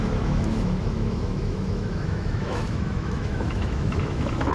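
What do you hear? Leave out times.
A steady, low mechanical rumble in the background.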